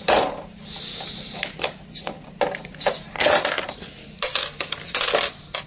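Irregular plastic clicks and knocks as the yellow housing half of a DeWalt brushless cordless drill is pried and lifted off by hand, with small screws clinking on the tabletop. The loudest knock comes a little under 3.5 seconds in.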